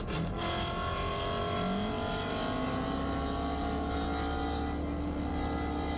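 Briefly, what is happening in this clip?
Car engine under hard acceleration at highway speed, heard from inside the cabin: its pitch climbs slowly through each gear and drops back at the shifts, several times, over steady road and wind noise.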